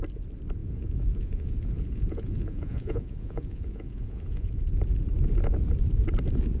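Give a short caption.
Wind rumbling on a GoPro's microphone as a snowboard rides through deep powder, with scattered small clicks and ticks.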